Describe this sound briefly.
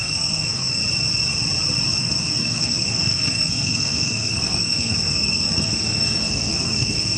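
A steady, shrill insect chorus droning without a break at a high, unchanging pitch, over a low steady rumble.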